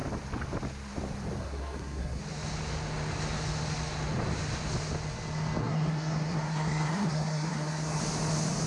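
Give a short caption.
Boat engine running under way.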